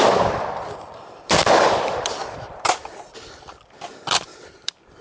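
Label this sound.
gunshots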